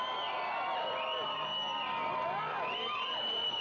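Concert crowd cheering, with many voices whooping and screaming over each other at a steady, loud level.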